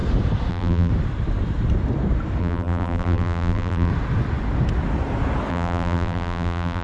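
Steady wind buffeting on the microphone while moving along a street, over a rumble of road and traffic noise.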